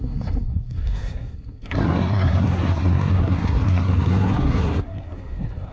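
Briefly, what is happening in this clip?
A small boat pushed along by an electric trolling motor.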